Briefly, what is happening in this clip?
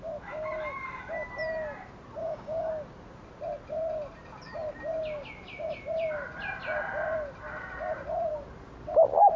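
Spotted dove cooing.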